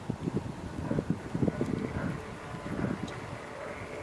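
Wind buffeting the microphone, with irregular low rumbling gusts.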